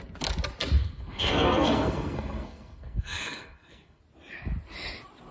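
Knocks, bumps and rubbing from a handheld phone being carried and swung around, with a longer rushing noise about one and a half seconds in.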